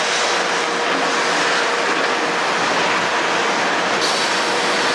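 Kobelco 350 excavator's Hino six-cylinder diesel running steadily as the machine digs, a constant mechanical noise with a faint steady tone through it.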